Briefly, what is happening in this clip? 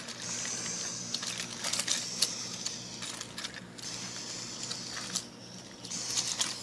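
Light, scattered clicking and clattering of wooden toy train cars being handled and lifted out of a derailed pile, with a soft rustle.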